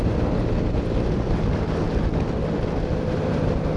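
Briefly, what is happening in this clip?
Motor scooter engine running steadily at road speed under dense wind and road rush, the engine note shifting up and down in pitch a few times.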